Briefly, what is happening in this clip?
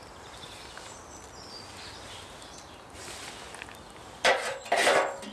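Birch logs and kindling being handled and set in place on a small fire over the buried pit.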